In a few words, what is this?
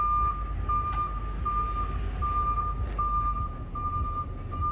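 reversing alarm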